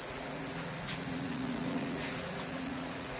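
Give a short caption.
Insects chirring in a continuous high-pitched drone, with a faint low steady hum underneath.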